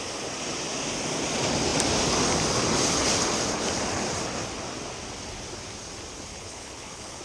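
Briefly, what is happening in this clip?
Surf breaking and washing over the rocks of a rocky shore.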